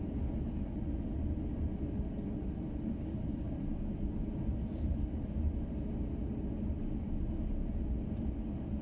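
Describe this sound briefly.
Steady low cabin rumble inside an Airbus A350-900 taxiing to the runway, with engine and airflow noise at an even level.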